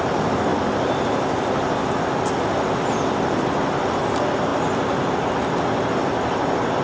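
Steady outdoor background noise, an even rushing hiss, with a couple of faint clicks.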